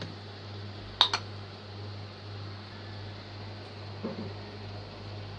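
A metal spoon clinks against a pot while skimming foam off simmering strawberry jam: a light click just after the start and a sharper ringing clink about a second in. A steady low hum runs underneath.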